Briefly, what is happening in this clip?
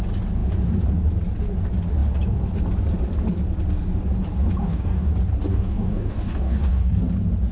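Kintetsu 80000 series Hinotori limited express train running slowly through an underground station, heard from inside the front car: a steady low rumble with faint scattered clicks.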